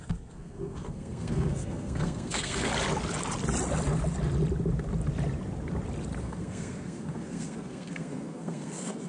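Kayak being paddled over calm sea: paddle strokes and water washing along the hull, with wind rumbling on the microphone that eases off near the end.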